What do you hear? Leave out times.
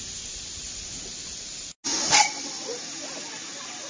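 Steam-hauled passenger coaches rolling slowly past on the rails, with hissing steam.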